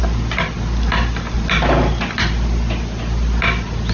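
A hex driver turning and snugging up a screw on a Benjamin 392 air rifle's breech, giving about five sharp metallic clicks at uneven intervals of roughly half a second to a second. A steady low hum lies under them.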